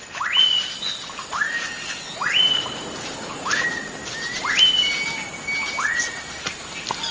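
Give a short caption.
Tropical forest ambience.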